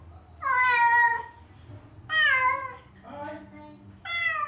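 A cat meowing loudly and repeatedly, about one drawn-out, falling call a second, with one quieter, lower call among them. The crying is from being left alone; the owners suspect separation anxiety as the stress behind the cat's cystitis.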